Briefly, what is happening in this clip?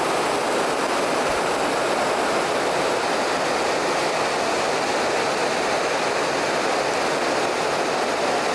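Steady rushing of a river's current running fast and shallow over a bed of rocks.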